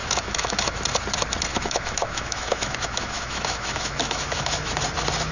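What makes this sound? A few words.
battery terminal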